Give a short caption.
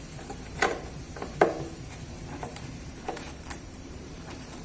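Scattered light clicks and taps of plastic screwdriver-bit holder strips being handled and pressed into the slots of a moulded plastic tool case.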